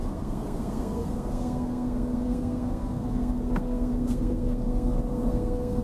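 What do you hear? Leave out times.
Steady low drone of a passenger ferry's engines heard from inside its lounge.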